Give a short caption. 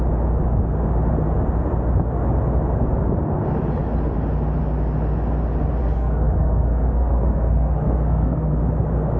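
An open-top double-decker bus driving through a road tunnel: a loud, steady roar of engine and road noise, heaviest in a deep rumble.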